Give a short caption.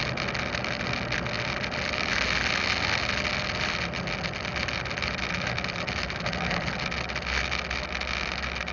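Motorcycle engine running with wind and road noise among other scooters in traffic.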